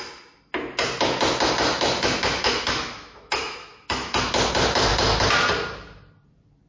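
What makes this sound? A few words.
hammer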